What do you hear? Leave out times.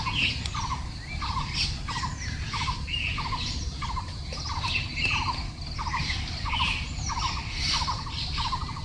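Birds chirping and squawking.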